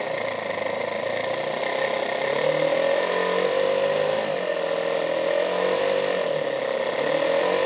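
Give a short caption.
Toyan two-cylinder four-stroke methanol glow engine starting.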